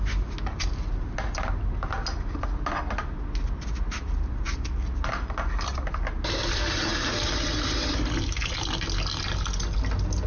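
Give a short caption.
Plantains being peeled with a knife over a stainless steel pot, with scattered sharp clicks and knocks.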